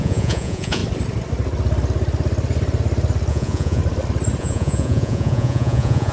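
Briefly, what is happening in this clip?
Motorcycle engine running under way, its rumble swelling and easing as the bike moves along.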